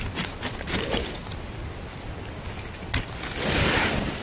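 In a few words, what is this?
mushroom brush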